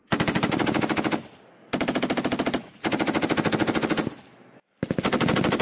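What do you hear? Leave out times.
Belt-fed machine guns.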